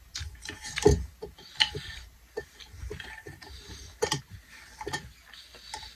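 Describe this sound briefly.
A person eating and chewing: scattered small clicks and mouth smacks.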